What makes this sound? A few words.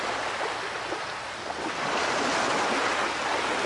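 ocean waves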